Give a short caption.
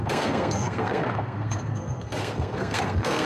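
Gunfire in a firefight.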